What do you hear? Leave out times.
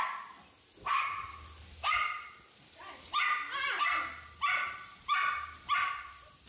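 A chihuahua barking.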